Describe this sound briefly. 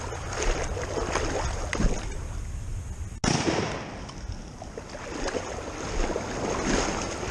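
Water sloshing and splashing around a small boat moving along the shore.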